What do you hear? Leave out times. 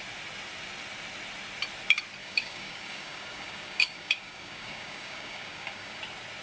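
Ground beef frying with a steady sizzle in a non-stick pan.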